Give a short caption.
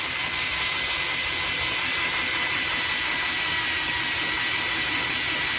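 Small DC motor turning a miniature auger as it drills into sand, a steady hissing whine.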